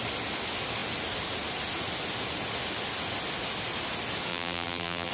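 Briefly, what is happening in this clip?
Small waterfall cascading over rocks: a steady rush of water with a bright hiss.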